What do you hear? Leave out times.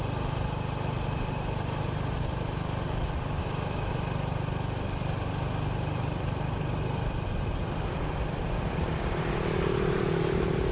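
A 97cc motorbike engine running steadily at cruising speed, with road noise.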